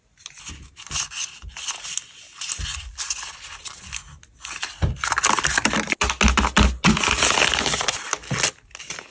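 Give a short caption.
Paper rustling, crinkling and tearing as handmade paper blind-bag packets are unfolded and opened, in uneven spells with short quiet gaps and a few sharp clicks and taps.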